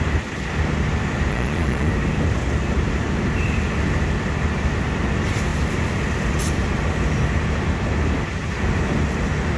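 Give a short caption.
The stainless-steel coaches of a long-distance passenger train rolling past close by.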